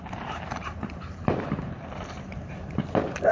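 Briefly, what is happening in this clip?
Fireworks going off in the neighbourhood.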